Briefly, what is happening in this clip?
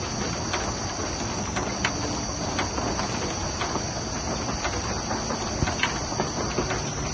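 Steady high-pitched chorus of night insects.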